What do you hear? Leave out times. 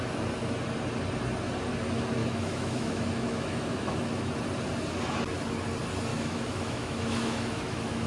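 Steady hum and hiss of running equipment, with a constant low tone and its overtones, and a few faint clicks and rustles of handling.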